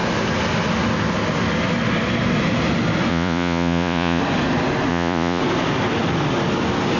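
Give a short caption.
A Boeing 737 jet airliner passing low overhead on approach.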